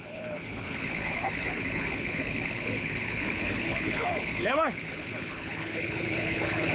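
A small hatchback's engine revving steadily, growing louder, as the car's wheels spin in deep mud while it is pushed. Men shout once about four and a half seconds in.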